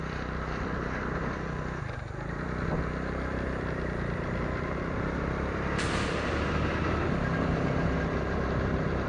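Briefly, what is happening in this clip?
Steady rush of wind and a running vehicle picked up by a camera mounted on the vehicle while riding, growing gradually louder as the ride goes on.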